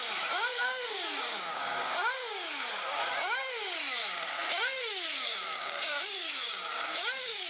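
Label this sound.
RC car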